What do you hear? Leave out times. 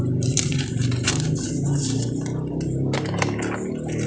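Paper envelopes being handled and folded by hand: light crinkling and rustling with scattered sharp clicks.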